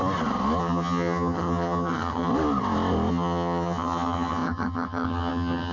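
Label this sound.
dirt bike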